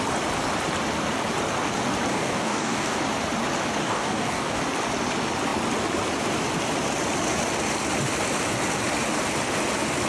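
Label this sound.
creek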